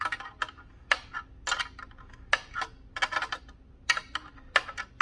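Small 9 mm steel wrench clinking against a nut and the metal mounting bracket as the nut is snugged up: a string of irregular sharp metallic clicks and light clinks, several a second.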